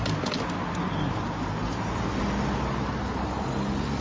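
Steady street noise with a low car-engine hum, and two or three sharp knocks about half a second in.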